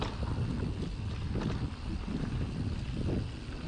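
Wind rushing over a GoPro's microphone on a mountain bike descending a dirt trail, with a steady low rumble from the knobby tyres on the ground and many short rattles and knocks from the bike over bumps.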